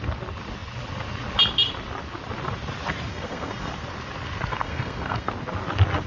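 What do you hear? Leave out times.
Steady engine rumble and road noise from a moving vehicle on a town street.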